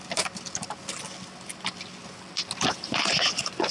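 A sheet of paper crackling as it is peeled off a paint-covered Gelli gel printing plate and stencil. There are faint ticks and rustles at first, then a denser run of crisp crackles in the last second and a half.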